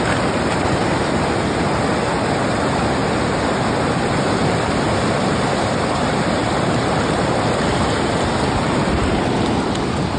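Steady rush of flowing river water, an even noise that holds without change.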